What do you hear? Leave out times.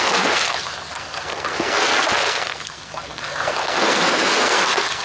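Small sea waves washing onto a sandy beach.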